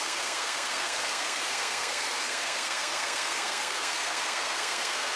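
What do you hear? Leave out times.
Small waterfall cascading over boulders: a steady, unbroken rush and splash of falling water, mostly high-pitched with little deep rumble.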